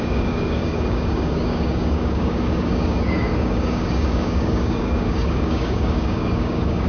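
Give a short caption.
Steady low rumble of outdoor background noise with a faint hum running through it.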